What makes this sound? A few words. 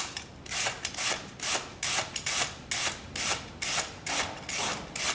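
vegetable peeler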